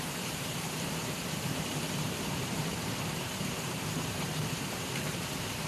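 Heavy rain falling as a steady hiss, with a steady low rumble underneath.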